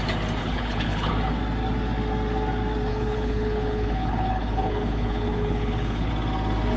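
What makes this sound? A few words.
tractor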